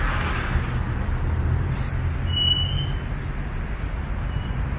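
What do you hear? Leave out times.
Steady rumble of car traffic around a city square.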